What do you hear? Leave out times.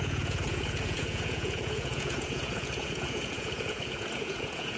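Muddy water trickling and splashing steadily as it runs through a cut in an earthen paddy bank and down a small ditch.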